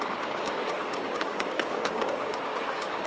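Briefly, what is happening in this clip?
Miniature railway train (7¼-inch gauge) running along the track, heard from on board: a steady rattle of wheels on rail with irregular clicks over the rail joints.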